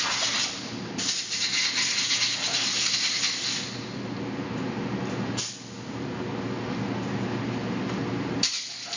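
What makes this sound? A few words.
air blow gun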